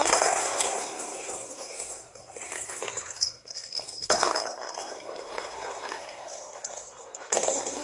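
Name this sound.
cat toys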